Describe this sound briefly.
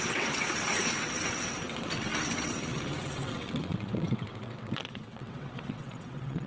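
Ford F-150 pickup truck driving past close by.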